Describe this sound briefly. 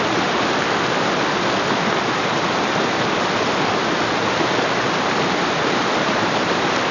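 Waterfall cascading over rock slabs: fast white water rushing steadily and evenly, with no breaks.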